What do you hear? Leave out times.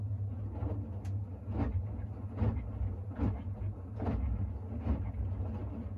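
Siemens iQ700 front-loading washing machine in its main wash, tumbling wet shirts: a steady low hum.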